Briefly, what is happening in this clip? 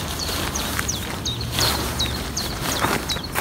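Nylon-type tent flysheet rustling and crinkling as it is pulled and arranged over the tent frame, in irregular short swishes.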